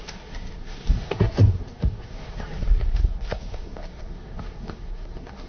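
Stack of trading cards being handled and flipped through by hand: faint sliding and soft taps, a few slightly louder ones around a second in.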